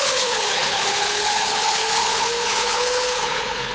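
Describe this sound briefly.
Mercedes-Benz W140 S600's 6.0-litre M120 V12, through a Brilliant valved exhaust with the valves open, accelerating hard in a tunnel.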